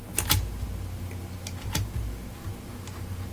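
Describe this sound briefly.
A handful of separate, irregular key clicks on a computer keyboard, over a steady low hum.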